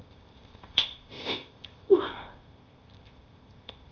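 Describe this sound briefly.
Close-mic eating sounds: scattered lip smacks and small clicks of chewing and fingers picking at grilled fish on foil.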